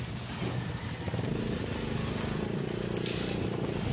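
Small automatic motor scooter's engine running steadily as the scooter rides along.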